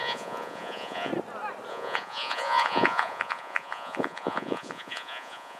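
Voices shouting and calling out across an outdoor soccer field during play, loudest about two and a half seconds in. Several short, sharp knocks are mixed in.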